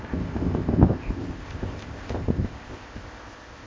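Wind gusting across the microphone, an uneven low buffeting rumble that is strongest in the first half and eases off toward the end.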